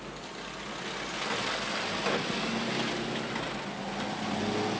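A motor vehicle's engine and road noise, swelling about a second in and easing off near the end.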